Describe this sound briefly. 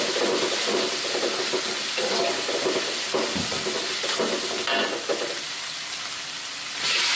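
Metal spatula scraping and tapping in an aluminium wok while a chili-garlic paste fries with a light sizzle, with one sharp knock.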